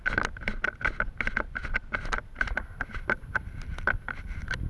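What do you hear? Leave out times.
Rapid, irregular knocks, taps and rubbing of hands and parts on an amateur rocket's airframe, heard from inside the body by its onboard camera as the rocket is lifted and its upper stage fitted.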